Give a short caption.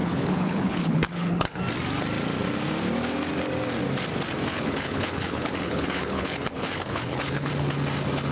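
Several demolition-derby pickup truck engines revving up and down over one another as the trucks ram each other.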